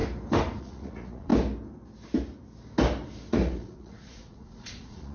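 Six sharp plastic-and-metal clacks in about four seconds as the cold room's wall-mounted control box is worked by hand, with a steady low hum beneath.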